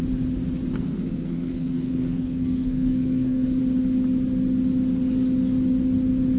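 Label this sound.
electric motor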